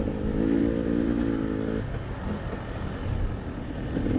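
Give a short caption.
Dirt bike engine under way, revving up and easing off again and again as the throttle is worked, over a constant low rumble.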